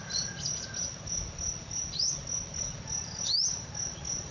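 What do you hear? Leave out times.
Garden insect chorus: a steady, high, pulsing cricket-like trill.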